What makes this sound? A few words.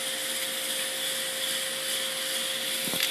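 machine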